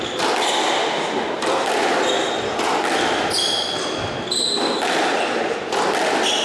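Squash rally: the ball cracking off racquets and the court walls about once a second, with court shoes squeaking sharply on the wooden floor, echoing in the enclosed court.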